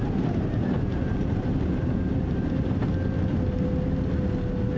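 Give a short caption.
Steady rumble and roar inside the cabin of a Boeing 767-300 on its landing rollout, the engines and wheels running on the runway as the jet slows with its ground spoilers up.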